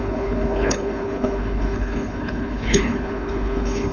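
Three sharp clicks, the first at the start, one about a second in and one about three seconds in, over a faint steady hum.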